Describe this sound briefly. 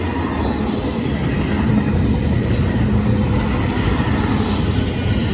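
Freight train cars loaded with double-stack containers and highway trailers rolling past: a loud, steady rumble and clatter of steel wheels on the rails.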